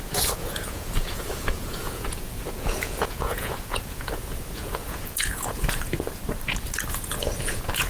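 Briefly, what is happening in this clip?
Close, wet chewing of rice and curry: irregular mouth clicks and smacks, along with fingers mixing rice and curry on a plate.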